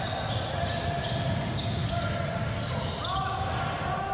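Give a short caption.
Basketball game sounds echoing in a large gym: a ball dribbling on the hardwood court, sneakers squeaking in short high chirps, and players and spectators calling out indistinctly.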